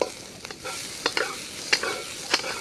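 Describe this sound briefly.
Chopped onions sizzling in hot oil in a wok, with a wooden spatula knocking and scraping against the pan at irregular moments as they are stirred.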